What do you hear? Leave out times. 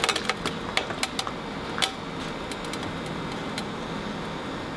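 Scattered metal clicks and clanks from a hydraulic floor jack and jack stands being set and worked under a car.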